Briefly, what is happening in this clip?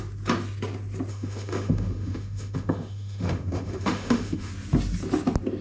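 Scattered clicks, taps and soft knocks of hands pressing replacement glass into a tractor mirror's rubber surround, over a steady low hum.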